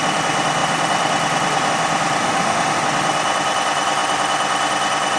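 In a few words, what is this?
diesel engine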